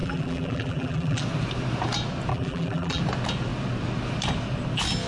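A few scattered metal clicks and taps as a socket on an extension is fitted and worked onto a 14 mm bolt behind the power steering pump pulley, with one sharper knock near the end, over a steady mechanical hum.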